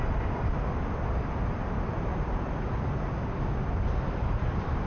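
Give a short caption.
Steady low rumble of wind on the microphone mixed with the noise of city traffic far below a high rooftop.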